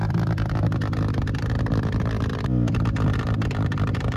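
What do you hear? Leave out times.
Yamaha R15's 155 cc single-cylinder engine revving through a full-system aftermarket exhaust, with a rapid, continuous crackle of backfire pops.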